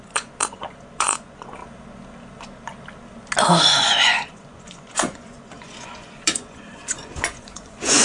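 An eater's mouth and throat noises: scattered small smacks and clicks, with two short breathy throat sounds, one about three and a half seconds in and a sharper one about eight seconds in.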